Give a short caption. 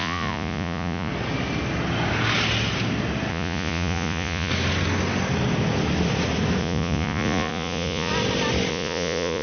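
Motorcycle ride in city traffic: the engine and road noise buried under heavy wind rush on the microphone.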